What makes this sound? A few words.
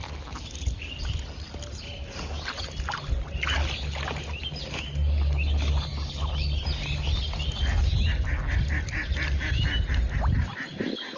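duck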